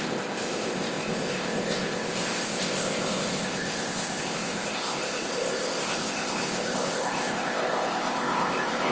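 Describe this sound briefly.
Steady machine-shop noise from running CNC machine tools and an automatic robot machining cell: a constant mechanical hum and hiss with several steady tones.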